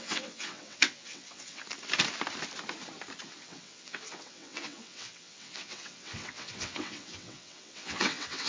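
A cat batting and pawing at a paper bag's handle: irregular rustling and scuffling, with a few sharp clicks scattered through, the sharpest about a second in.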